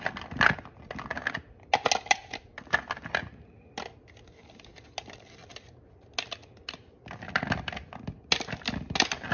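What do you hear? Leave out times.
Hollow plastic toy fruits clicking and clattering against each other and a plastic sorting tray as a hand rummages through the pile and drops them into the compartments, in irregular flurries of clicks with a couple of short lulls.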